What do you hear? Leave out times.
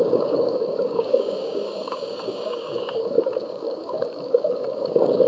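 Scuba diver breathing through a regulator underwater.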